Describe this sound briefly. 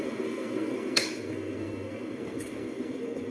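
Steady hum of a running kitchen appliance.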